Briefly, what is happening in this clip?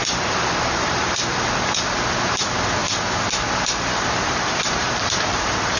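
A thin metal root pick teasing soil out of a bonsai's root ball.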